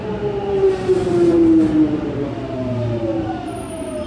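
Jubilee line 1996 Tube Stock train heard from inside the carriage: the traction motors whine in several tones that fall steadily in pitch as the train slows, over the rumble of the wheels on the track.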